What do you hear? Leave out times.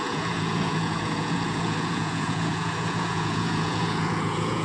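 Kubota tractor's diesel engine running at a steady, unchanging pitch with a low even hum as it pulls through a flooded paddy field under load. It runs quietly, which the owner calls almost soundless.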